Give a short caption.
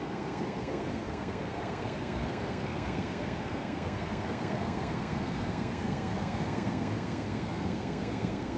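Pacific surf breaking and washing up a cobble beach, a steady roar of water with no pauses.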